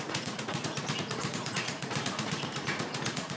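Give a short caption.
Speed bag being punched in a fast, steady rhythm.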